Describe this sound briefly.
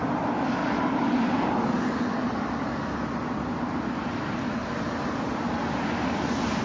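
Road traffic: motor vehicle engines running and passing in a steady wash of traffic noise.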